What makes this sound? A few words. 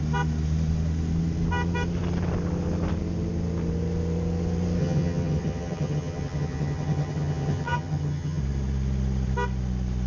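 motorcycle engine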